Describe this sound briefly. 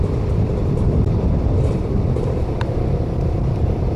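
Road traffic noise, dominated by a motor vehicle engine running steadily close by as a low hum of unchanging pitch.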